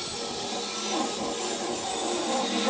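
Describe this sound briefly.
A few scattered knocks and clanks.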